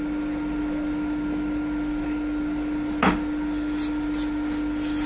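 A single sharp metallic click with a brief ring about three seconds in, as an 8 mm stainless steel rod is freed from a lathe collet and drawn out, followed by a few faint ticks. A steady low hum runs underneath.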